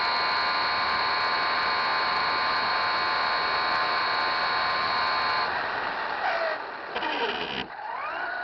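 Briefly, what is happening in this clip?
Traxxas Slash 4x4 RC truck's electric motor and drivetrain whining steadily at speed.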